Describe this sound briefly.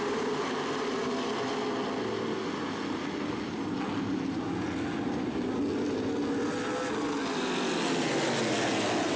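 A field of open wheel modified race cars running laps, many engines at racing speed rising and falling in pitch as they pass.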